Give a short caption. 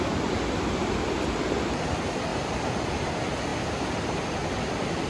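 Mountain river rushing over rocky rapids.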